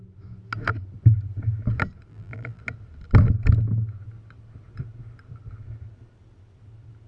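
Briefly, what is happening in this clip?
YT Industries enduro mountain bike rattling and knocking as it rolls down a rocky trail: chain slap and frame clatter over a steady tyre rumble.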